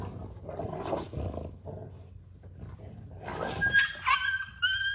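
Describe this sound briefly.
An adult American bully dog snarling and snapping at a puppy.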